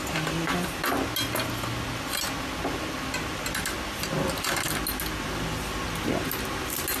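Light metallic clicks and clinks, in irregular bunches, as a bicycle front wheel with a disc-brake rotor is fitted into the front fork and its axle knocks into the dropouts.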